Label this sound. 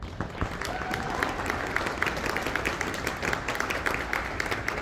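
audience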